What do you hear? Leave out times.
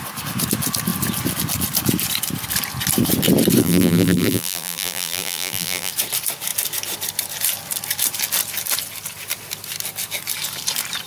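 Knife scraping the scales off a fish on a rock.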